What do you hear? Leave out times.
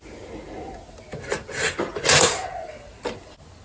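A few light knocks and clicks of things being handled, with soft rustling between them.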